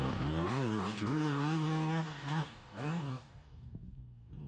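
Motocross bike engine revving hard as the bike accelerates out of a dirt corner and away, its pitch climbing and dropping with the throttle and gear changes. It fades off after about three and a half seconds.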